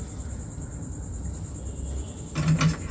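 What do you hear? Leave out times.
A steady high cricket trill over a low hum, with soft handling noises as a polythene bag is tied tight over an adenium graft.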